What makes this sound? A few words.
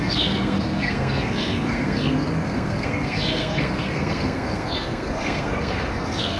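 bird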